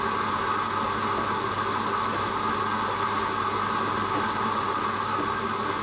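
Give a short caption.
Hoover Dynamic Next front-loading washing machine in its wash phase.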